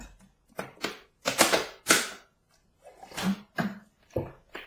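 Gulping swallows from drinking out of a plastic bottle, a quick series of about six in the first two seconds. A few more sharp clicks and knocks follow near the end, from the bottle being handled.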